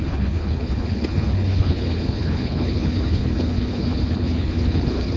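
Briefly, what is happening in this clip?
Truck's diesel engine and tyre noise heard from inside the cab while driving, a steady low rumble.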